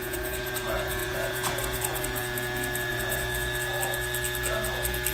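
Permanent-makeup machine pen giving a faint, steady electric hum as its needle works the eyebrow.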